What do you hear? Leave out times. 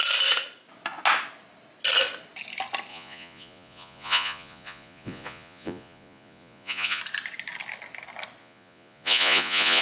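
Kitchen clatter: dishes and utensils clinking and knocking.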